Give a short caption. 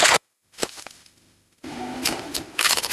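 A run of separate crushings under a car tyre: plastic and small objects cracking, snapping and scraping on pavement in clusters of sharp cracks, with a low rumble between some of them.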